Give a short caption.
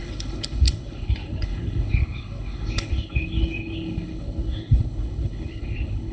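Scattered small clicks and taps of a screwdriver on a wiring terminal connector and of a plastic light mounting plate being handled, as wires are fastened and pressed into place.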